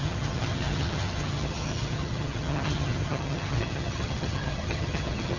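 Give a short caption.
Freight train of autorack and tank cars rolling past close by: a steady rumble of steel wheels on the rails.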